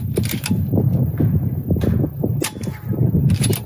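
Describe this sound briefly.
Moderated .22 PCP air rifle, an RTI Prophet, firing 25.39-grain pellets over a chronograph.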